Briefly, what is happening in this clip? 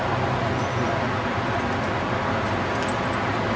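Steady outdoor background noise: an even hiss and low rumble with no distinct events.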